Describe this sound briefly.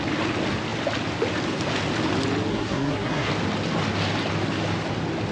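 Steady wind rushing on the microphone over choppy sea water washing around the pier.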